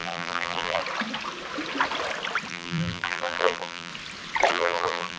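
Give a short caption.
Water trickling and splashing in a bush water hole, irregular and noisy.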